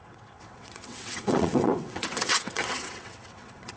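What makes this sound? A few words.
thumps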